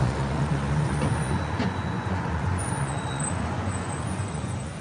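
A car driving away, its engine and tyre noise a low steady rumble that slowly fades as it pulls off into the distance.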